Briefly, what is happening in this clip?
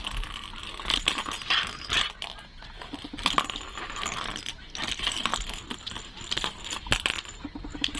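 A ball rattling and clicking around a plastic circular cat-toy track as a cat bats at it, in quick irregular rattles with a jingly edge.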